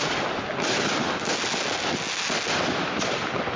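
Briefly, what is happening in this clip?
Aerial fireworks bursting overhead.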